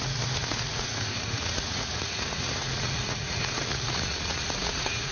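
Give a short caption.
Stick (SMAW) arc welding with a 7018 electrode at 130 amps: the arc crackles steadily over a hiss as a horizontal fill pass is run. A low hum sits underneath.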